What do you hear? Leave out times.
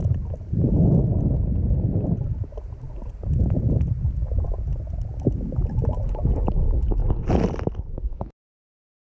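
Water heard through a submerged action camera.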